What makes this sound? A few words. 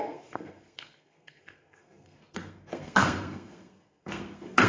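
child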